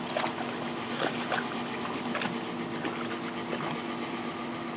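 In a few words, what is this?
water splashing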